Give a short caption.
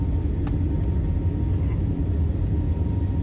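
Boeing 737-800's CFM56-7B turbofan engines spooling up to takeoff thrust, heard from inside the cabin.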